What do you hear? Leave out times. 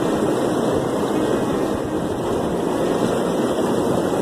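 Fast mountain river rushing over rocks in whitewater rapids: a steady, full rush of water.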